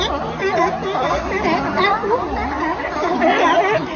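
A colony of California sea lions barking all at once, many loud overlapping calls rising and falling in pitch with no pause: a racket.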